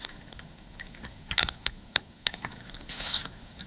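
A quick run of sharp clicks from buttons or keys being pressed: a close double click, then three single clicks, all within about a second. A brief soft rustle follows.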